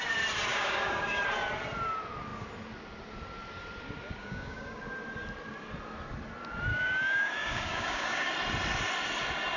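Turbine engine of a CARF J-10 radio-controlled model jet whining in flight. The whine falls in pitch and fades about one to two seconds in, then rises again and grows louder about seven seconds in.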